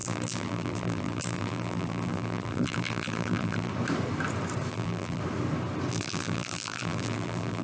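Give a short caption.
Small plastic Lego pieces clicking and rattling as they are handled, in scattered clusters of light ticks.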